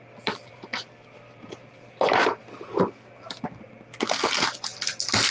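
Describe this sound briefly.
A cardboard trading-card box handled with scattered taps and knocks.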